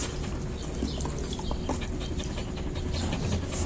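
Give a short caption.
Siberian husky panting softly, with a few small wet clicks as it licks its lips.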